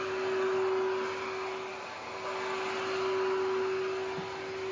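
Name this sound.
vacuum cleaner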